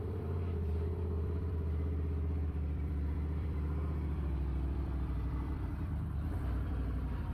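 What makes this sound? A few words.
engine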